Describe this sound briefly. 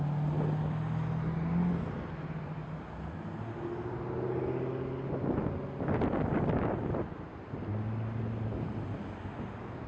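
Procession of Corvette V8s driving past one after another, a steady wash of engine and tyre noise.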